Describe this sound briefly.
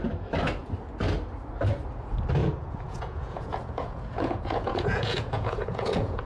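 A run of irregular knocks, taps and clicks from hand work on cable and fixings at the top of a brick wall, with an aluminium stepladder in use.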